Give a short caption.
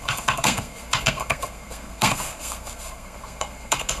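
Typing on a computer keyboard: irregular keystroke clicks in short runs with pauses between them.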